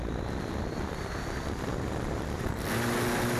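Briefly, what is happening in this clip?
Wind rushing over an onboard camera on an ST Fox slope glider in flight.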